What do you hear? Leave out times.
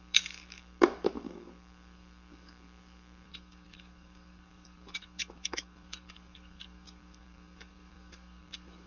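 Steady electrical mains hum, with scattered small clicks and knocks from the filter housing and bracket being handled and fitted together.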